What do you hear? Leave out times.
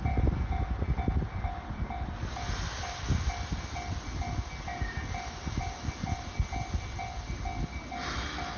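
Japanese railway level-crossing warning bell ringing in a steady, rapid repeating pattern.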